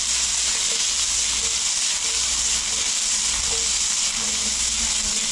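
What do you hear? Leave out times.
Chunks of pompano sizzling as they brown in a nonstick frying pan while the pan is shaken to toss them.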